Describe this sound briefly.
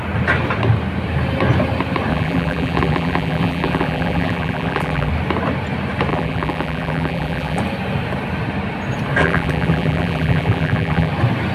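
Kobelco SK210 long-reach excavator's diesel engine running steadily under load as the bucket works a pile of stones, with several sharp clanks of rock against the bucket at irregular moments.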